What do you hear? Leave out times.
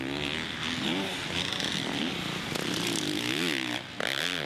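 Supercross dirt bikes' four-stroke single-cylinder engines revving up and down continuously, the pitch rising and falling over and over as riders get on and off the throttle, with several bikes overlapping.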